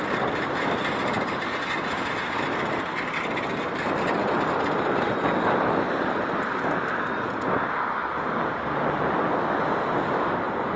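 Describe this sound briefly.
Steady rushing noise of riding a bicycle, heard from a head-worn camera: wind and rolling tyres.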